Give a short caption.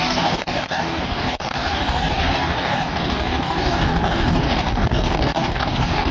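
Helicopter running.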